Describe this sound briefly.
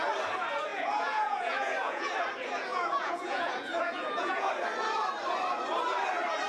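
A boxing crowd chattering and shouting, with many voices overlapping all the time and none standing out.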